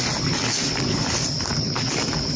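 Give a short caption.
Footsteps through tall grass and weeds, soft and irregular, with the plants swishing against the legs.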